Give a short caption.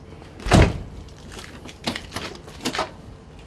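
Car doors being shut.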